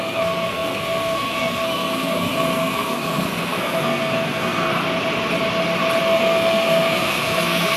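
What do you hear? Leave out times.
Taiwan Railway TEMU2000 Puyuma tilting electric multiple unit moving slowly past close by.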